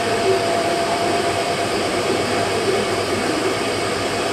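Steady background hiss, like a fan or air conditioner running, with a faint steady tone; no distinct sounds from the crocheting.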